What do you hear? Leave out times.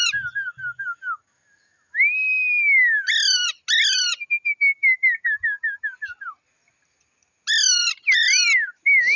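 Rose-ringed parakeets calling in bursts: pairs of sharp, piercing high notes, strings of short rising-and-falling whistles, and long falling whistled glides, with short pauses between bursts. A faint steady high whine lies underneath.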